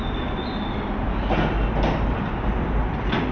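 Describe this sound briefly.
An MBTA train passing close by: a steady rumble of wheels on the rails, a few sharp clacks over the rail joints, and a thin wheel squeal.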